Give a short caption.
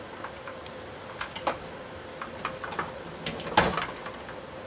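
Scattered light clicks and taps of hands and small tools working at the wiring terminal block of a Hoover Junior vacuum cleaner.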